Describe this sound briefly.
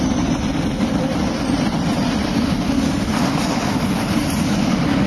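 Saint Petersburg Metro train running along the station platform: a loud, steady low rumble on the rails.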